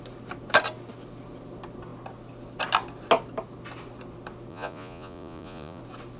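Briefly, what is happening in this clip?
Small screws being taken out of a multimeter's case and set down on a wooden workbench, with handling of the meter and its case: scattered sharp clicks and clinks, bunched together later on.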